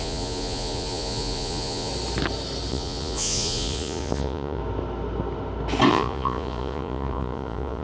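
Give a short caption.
A toilet seat comes down with a sharp knock.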